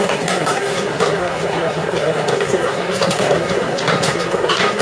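Puppies' claws clicking and skittering irregularly on a tile floor as they scuffle and tug, over a steady low hum. A few louder clicks come near the end.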